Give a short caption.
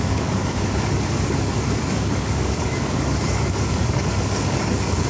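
Car engine running steadily at low speed while the car drives through floodwater, heard from inside the cabin, with a constant low hum under a steady wash of noise.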